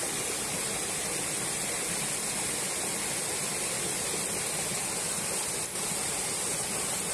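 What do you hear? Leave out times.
Small waterfall cascading over boulders in a rocky stream: a steady, full rush of falling water.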